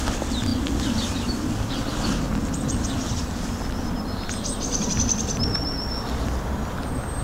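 Small songbirds singing: thin high chirps and short rapid trills, thickest from about two and a half to five and a half seconds in, over a faint low outdoor background.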